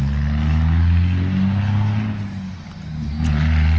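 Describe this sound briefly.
A motor engine drones steadily.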